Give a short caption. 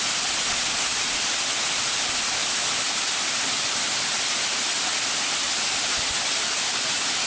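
Waterfall pouring into a rock pool: a steady, loud hiss of falling water that holds unchanged throughout.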